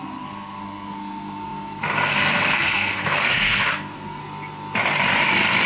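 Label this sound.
sewing machine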